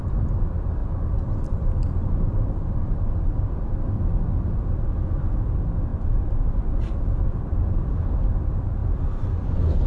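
A steady low rumble with a hiss over it, with a few faint clicks.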